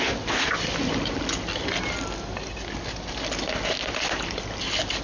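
Soft wet handling noises as a pig's intestines are cut free with a knife and lifted into a metal basin: scattered clicks, crackles and tearing, thickest about three and a half seconds in.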